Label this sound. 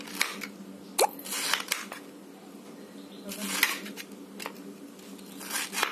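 knife cutting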